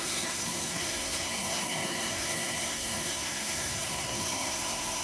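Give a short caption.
Router spindle on a Panasonic six-axis robot cutting plastic: a steady whine with several pitches that shift slightly up and down now and then, over a constant rushing noise.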